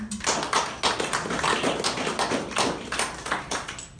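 A small group of people applauding, with irregular claps that stop near the end.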